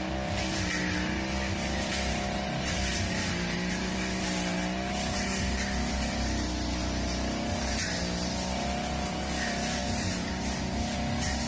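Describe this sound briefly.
Backpack two-stroke 328 brush cutter engine running at high speed while cutting grass with a long blade, its pitch wavering up and down as the load changes.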